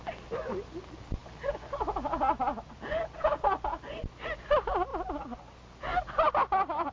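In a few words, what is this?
laughter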